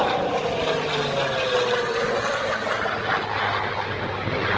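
Large-scale radio-controlled Spitfire model flying past: its engine and propeller run steadily, and the pitch drops over the first couple of seconds as it passes.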